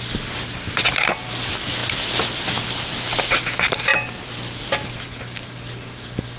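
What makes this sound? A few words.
dog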